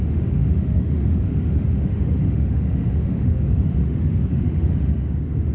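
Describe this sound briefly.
Steady low rushing cabin noise of a Boeing 787-8 airliner in cruise flight, its character shifting slightly a few times.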